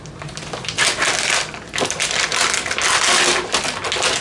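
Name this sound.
plastic packaging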